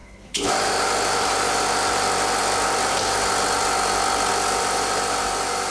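Portable electric air compressor running in the open room, not yet moved under the floor: a loud, steady motor-and-pump noise with a steady whine in it, starting abruptly about half a second in.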